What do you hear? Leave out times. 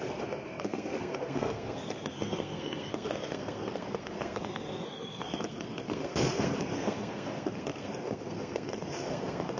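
Many fireworks going off at once: a continuous barrage of crackling pops and bangs.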